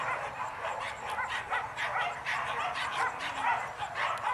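A pack of leashed pig-hunting dogs barking and yelping together, many short high yelps overlapping in an unbroken chorus.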